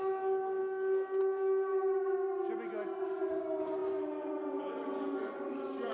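A long siren-like wail that holds one pitch, then slides slowly lower from about three seconds in.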